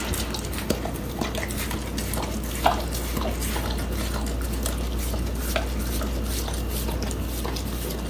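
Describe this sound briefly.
Dog eating the flesh out of a half watermelon rind: chewing and biting, with many small scattered clicks.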